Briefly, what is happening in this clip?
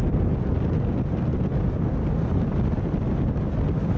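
Steady, loud wind rush on a helmet-mounted camera's microphone while a motorcycle is ridden at road speed, with the bike's engine running underneath.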